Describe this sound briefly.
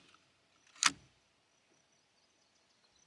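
Mauser C96 (Broomhandle) pistol being loaded.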